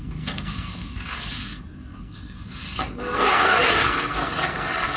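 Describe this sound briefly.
Hard plastic toy-playset parts rubbing and scraping under a hand, with a few light clicks, in two stretches.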